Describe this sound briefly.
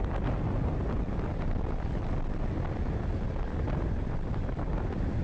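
Wind rushing over the microphone of a moving Kawasaki Ninja 650, with the motorcycle's engine and road noise underneath.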